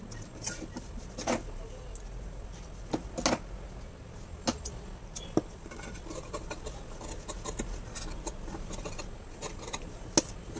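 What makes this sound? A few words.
sewing machine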